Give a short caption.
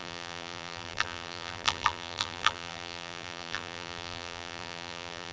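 A series of short, sharp clicks and light knocks, about ten spread unevenly, from a Birchwood Casey clay pigeon launcher being handled and loaded. Faint, steady insect chirping runs behind.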